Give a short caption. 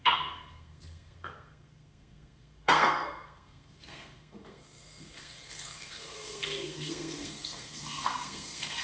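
Two sharp clatters of crockery being set down.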